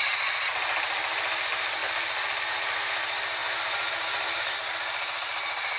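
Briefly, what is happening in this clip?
Vertical band saw running while its blade rips lengthwise through a timber plank: a loud, steady mechanical noise with a strong high-pitched hiss.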